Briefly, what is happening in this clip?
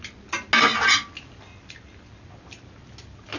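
Metal spoon scraping and clinking against a brass rice bowl as rice is mixed and scooped, in three short bouts, the first ending in a brief ringing clink.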